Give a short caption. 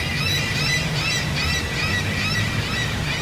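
A flock of gulls calling: many short, overlapping cries over a steady low rumble.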